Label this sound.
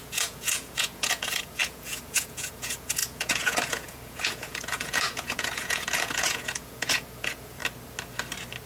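plastic spoon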